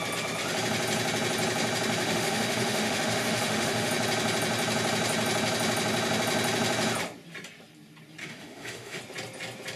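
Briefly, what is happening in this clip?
Brother Innovis XV computerised sewing machine sewing a zigzag stitch.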